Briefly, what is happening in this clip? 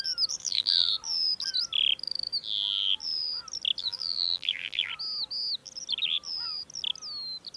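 Songbirds singing: a continuous run of quick, high chirps and trills, with a softer, lower call repeating at a steady pace underneath.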